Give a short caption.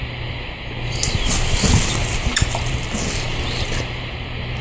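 Light metallic jingling and clinks, typical of a dog's collar tags, with rustling as the dog shifts about, over a low steady hum.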